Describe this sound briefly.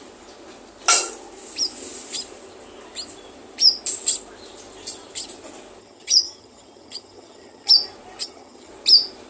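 Scaly-breasted munia nestlings giving thin, high begging squeaks.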